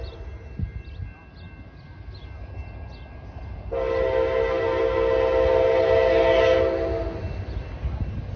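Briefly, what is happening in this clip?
Amtrak passenger train arriving at a station.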